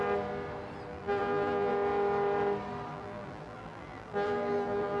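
A deep horn sounding several notes together, blowing long, steady blasts. One blast ends just after the start, a second lasts about a second and a half in the middle, and a third begins near the end.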